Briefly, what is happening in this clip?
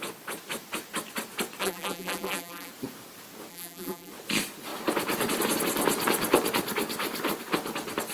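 Two small dogs digging at a padded fabric cushion bed with their front paws.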